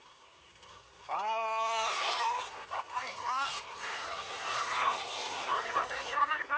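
Rally-modified sports car's engine revving hard on a dirt course, its pitch climbing and dropping through gear changes and throttle lifts. It comes in loud about a second in and swings up and down quickly near the end.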